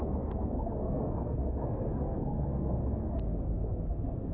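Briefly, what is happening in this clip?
A loud, steady low rumble, dense and noisy, with a few faint ticks spread through it.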